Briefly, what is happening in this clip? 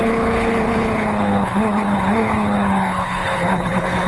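Onboard engine note of a Norma sports-prototype race car under hard acceleration, its pitch climbing and dropping back at each upshift.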